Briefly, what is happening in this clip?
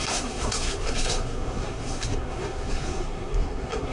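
Hands opening a trading card box and its packs: cardboard and plastic wrapping crinkling and tearing in short bursts.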